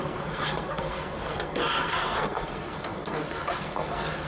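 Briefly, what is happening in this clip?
Metal spoon stirring and scraping a steel pot of thickening milk-and-ground-rice firni, with a few light clicks of the spoon against the pot. The stirring is kept up so the rice does not form lumps.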